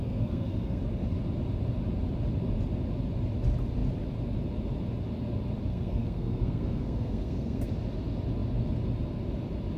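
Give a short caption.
Steady low engine and road rumble inside the cabin of a Mercedes-Benz W210 E320 driving at moderate speed.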